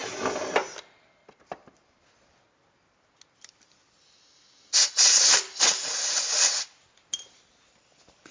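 A cordless drill runs for about the first second, then stops; a few small clicks follow. Near the middle comes the loudest sound, a burst of compressed air hissing for about two seconds from a blow gun clearing chips from the mounting hole.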